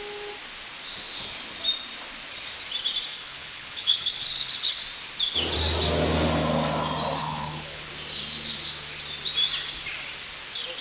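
Small birds chirp and tweet throughout. About five and a half seconds in, a sudden loud rush sets in over a low, steady motor hum, which fades away over the next few seconds.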